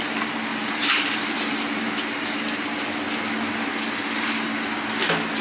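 Steady low mechanical hum, with two brief sharp sounds, one about half a second in and one near the end.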